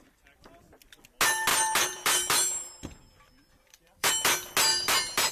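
Revolver shots in two quick strings of about five each, a little over a second apart, each shot followed by the ringing clang of steel targets being hit.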